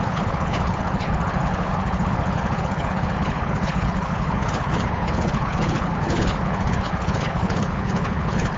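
Rental kart engines idling steadily while the karts sit stationary.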